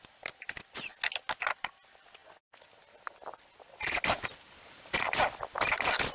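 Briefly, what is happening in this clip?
Old wooden boards being handled on a workbench: intermittent knocks, clatter and scraping of wood pieces, in scattered short bursts.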